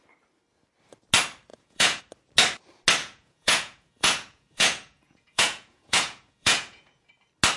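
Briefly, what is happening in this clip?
Hand hammer striking the top die of a guillotine fullering tool on the anvil, steel on steel.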